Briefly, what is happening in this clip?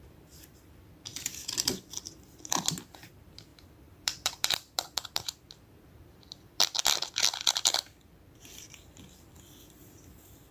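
Small plastic toy kitchen pieces being handled: a toy juicer set down and plastic utensils picked up, giving light clicks and taps.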